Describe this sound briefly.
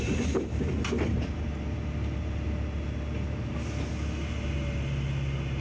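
Mizuma Railway electric train under way, with a steady low hum of motors and running gear.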